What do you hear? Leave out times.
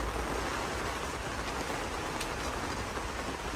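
Chicken pieces deep-frying in hot oil: a steady sizzling hiss with scattered small crackles.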